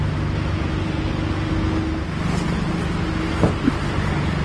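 Steady low mechanical hum of a vehicle with faint held tones that shift in pitch about two seconds in, and two short squeaks near the end.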